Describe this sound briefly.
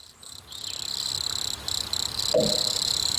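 Intro of a hip-hop backing track fading in: a steady high chirring.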